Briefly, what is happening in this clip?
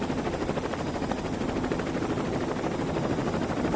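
Radio-controlled model helicopter in flight, heard through its onboard camera: steady rotor and motor noise with a thin, high electric whine above it, swelling a little now and then.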